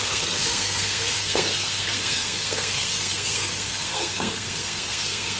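Chicken pieces sizzling steadily as they fry in oil in a pot, browning with biryani masala while a wooden spatula stirs them, with a few light knocks of the spatula against the pot.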